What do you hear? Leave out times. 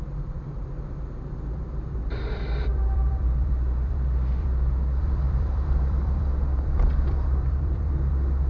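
A car's engine and road noise heard from inside the moving cabin.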